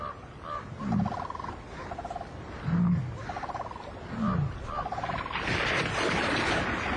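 American bison giving low grunts that fall in pitch, about every one and a half seconds. A short chattering trill repeats in the background, and a burst of rushing noise rises about five and a half seconds in.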